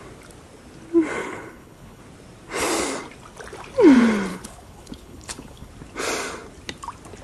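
A person's short breathy exhalations and soft laughs, four of them spread a second or two apart, with one falling voiced sigh about three and a half seconds in.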